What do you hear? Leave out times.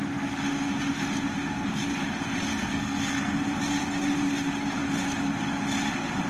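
John Deere 7750i self-propelled forage harvester running under load, chopping maize and blowing it into a trailer, with a John Deere tractor running alongside: a steady, even drone with a constant hum.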